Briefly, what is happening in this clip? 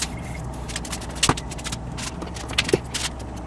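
A few short, sharp clicks over a faint low hum.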